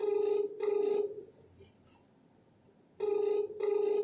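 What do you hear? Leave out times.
Telephone ringback tone heard over a phone's speaker.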